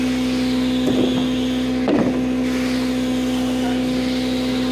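A steady, even hum, like a small motor running, with a light knock about a second in and a sharper, louder knock about two seconds in.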